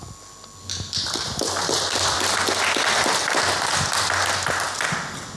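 Audience applauding: scattered claps starting about half a second in, building into steady applause and tapering off near the end.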